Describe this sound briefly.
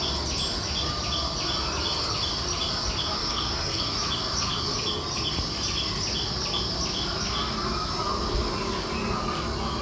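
Insects calling in the trees: a steady high-pitched buzz.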